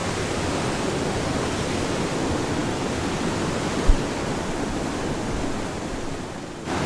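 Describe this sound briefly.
Steady rush of falling water from a waterfall.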